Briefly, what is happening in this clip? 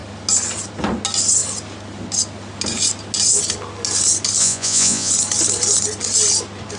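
Wire balloon whisk stirring cake batter in a stainless steel bowl, its wires scraping the bowl in quick, repeated strokes.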